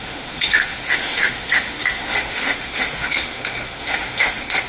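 Hand-twisted seasoning grinder mill being turned over a frying pan: a steady run of dry ratcheting clicks, about three a second, starting about half a second in.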